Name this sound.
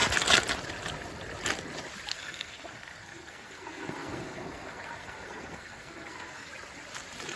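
water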